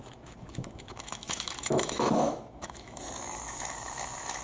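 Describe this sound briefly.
Plastic clicks and rattles of a battery-powered Trackmaster toy engine being handled, its body shell and motor chassis turned and fitted together.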